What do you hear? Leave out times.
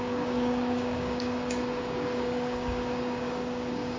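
A steady hum made of two even tones, one an octave above the other.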